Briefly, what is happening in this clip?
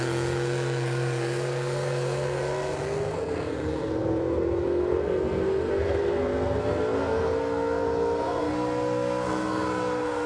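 A pro stock mini pulling truck's engine running hard at high revs through a pull under load.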